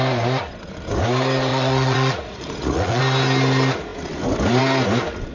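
Handheld petrol leaf blower with its throttle worked on and off. The engine runs at high revs, drops back and revs up again about five times, more quickly toward the end.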